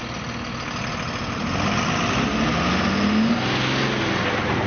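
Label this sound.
fire engine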